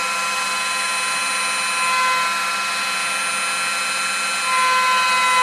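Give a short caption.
DIY 3D-printed CNC machine milling a wooden board with a rotary-tool spindle: a steady high-pitched machine whine made of several tones over a cutting hiss.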